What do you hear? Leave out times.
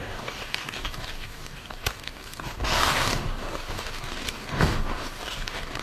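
Soft reformed gym chalk powder crunching and swishing as a hand digs, scoops and squeezes it in a bowl.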